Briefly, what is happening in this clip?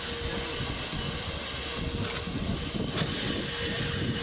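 GWR Castle class steam locomotive 5029 Nunney Castle standing at rest, hissing steam steadily.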